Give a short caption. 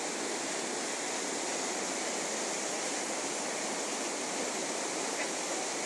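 River rapids rushing: a steady, unbroken noise of churning white water pouring over a drop.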